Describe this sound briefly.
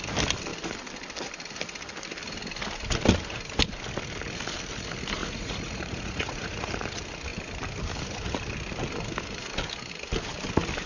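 Mountain bike ridden down a rough, technical dirt singletrack: a continuous rumble and rattle of tyres, chain and frame over the trail, broken by sharp knocks as the wheels hit roots and rocks.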